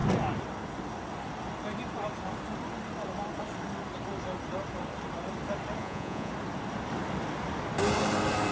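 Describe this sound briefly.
Street noise from road vehicles and engines, with indistinct voices.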